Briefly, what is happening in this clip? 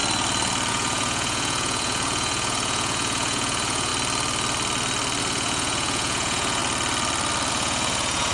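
Tractor engine running steadily, driving a homemade chickpea thresher through its PTO shaft, with the thresher's belts and tyre rollers spinning.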